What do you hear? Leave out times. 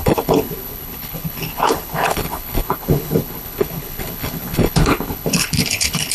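LEGO Technic pieces clicking, snapping and rattling as they are fitted together by hand, in many short separate clicks.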